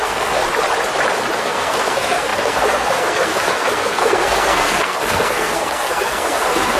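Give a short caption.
Steady rushing and trickling of a flowing river.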